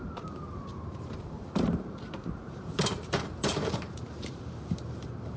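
Tools being handled in a container: a few sharp knocks and a clattering, rustling stretch between about one and four seconds in. Under it, a faint high tone slowly rises and falls near the start.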